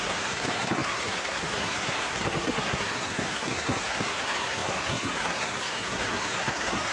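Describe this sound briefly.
Water rushing and spraying off the hull and float of a Weta trimaran planing at speed, mixed with wind buffeting the microphone.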